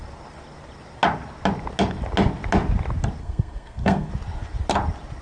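Hammer blows on wooden fence framing: about ten sharp strikes in irregular runs of two or three a second, starting a little over half a second in.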